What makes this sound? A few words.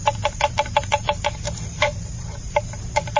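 knife chopping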